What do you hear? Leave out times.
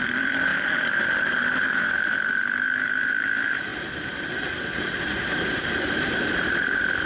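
Motorcycle engine running at riding speed, its pitch gliding up and down with the throttle, under a loud steady high-pitched whine.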